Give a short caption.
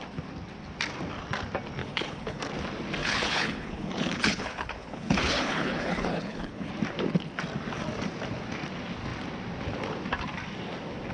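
Inline skate wheels rolling and scraping on asphalt.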